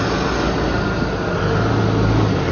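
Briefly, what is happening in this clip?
UAZ Patriot SUV's engine running low and steady.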